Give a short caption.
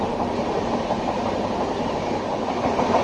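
Train running at speed, heard from aboard.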